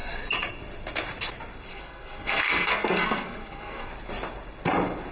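A few light knocks and clicks of objects being handled, with a short scraping stretch around two and a half seconds in and a sharp knock about four and a half seconds in.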